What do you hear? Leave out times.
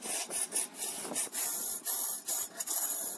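Wood being worked on a spinning wood lathe, a cutting tool or abrasive against the turning wood, making a steady high scraping hiss. It is broken by many short dips throughout.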